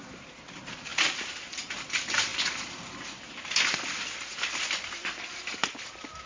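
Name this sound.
walnuts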